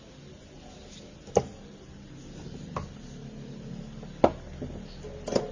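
Small parts and tools being set down and handled on a workbench: about five sharp knocks and clicks, two of them louder, about one and a half seconds in and just past halfway.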